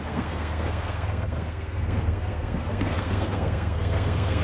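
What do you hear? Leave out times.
Wind buffeting the microphone over the rush of sea water.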